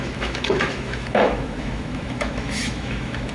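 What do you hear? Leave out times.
Irregular light clicks and clacks of hair clips and perm-machine clamps being handled and fastened, over a low steady hum.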